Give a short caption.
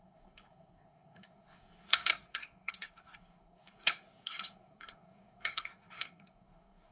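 Irregular light metallic clicks and clinks of tools on the clutch arm's adjusting nut and locknut at a classic Mini's clutch housing, as the nuts are turned and locked up.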